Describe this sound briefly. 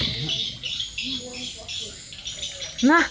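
Small birds chirping in quick repeated high notes.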